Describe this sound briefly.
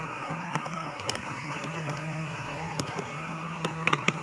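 A steady low engine hum.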